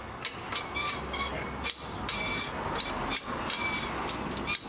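Irregular sharp metallic clinks and knocks, each with a short ring, over a low steady hum: metal parts knocking together as an FA20 boxer engine hanging from a hoist is shifted and tilted to mate with the transmission.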